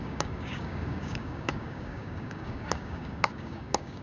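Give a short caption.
A pickleball dinking rally: sharp plastic pops of paddles striking the perforated ball and of the ball bouncing on the court, about eight at uneven spacing.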